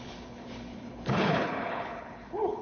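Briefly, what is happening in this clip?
A heavy weighted vest dropped onto a hard surface.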